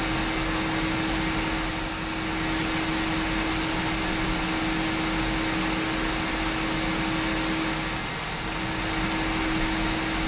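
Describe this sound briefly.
Steady room background: a low hum with one constant tone and a soft hiss, with no distinct events.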